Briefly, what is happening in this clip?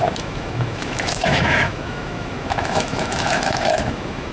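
Sticky slime squeezed and pulled by hand out of a plastic tub: scattered wet clicks and pops with short crackling, tearing stretches as it peels and stretches away from the plastic.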